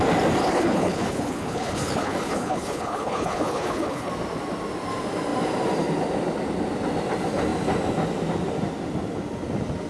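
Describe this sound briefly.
New York City subway train pulling into an open-air station and sliding past the platform, its wheels clacking over the rail joints. A thin whine falls slowly in pitch as the train slows.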